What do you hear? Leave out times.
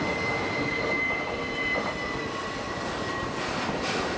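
Southern Pacific intermodal freight cars, trailers on flatcars, rolling past close by with a steady rushing rumble of wheels on rail.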